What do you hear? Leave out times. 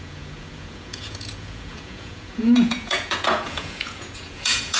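Metal spoon clinking and scraping on ceramic plates as minced meat is scooped and a plate is set down.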